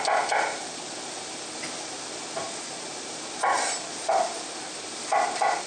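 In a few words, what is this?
knife chopping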